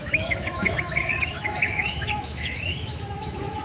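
Small birds chirping: a quick run of short, high chirps over low background noise, tailing off after about two and a half seconds.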